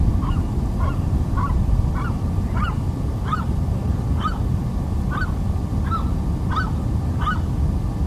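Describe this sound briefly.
Birds calling.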